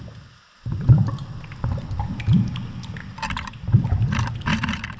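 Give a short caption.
Muffled underwater noise picked up by a GoPro HERO7 Black in its housing hanging on a fishing line: irregular low rumbling thumps with scattered clicks and hiss as water moves around the camera.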